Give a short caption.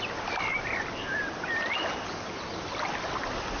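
Birds chirping in short, scattered calls over the steady rush of a flowing river and weir.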